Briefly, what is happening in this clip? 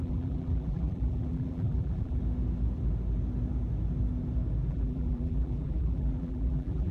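Cabin noise from a window seat beside the wing of an Embraer E195's GE CF34-10E turbofan on approach: a steady rumble of engine and airflow.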